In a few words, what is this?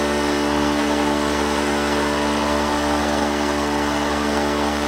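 lawnmower engine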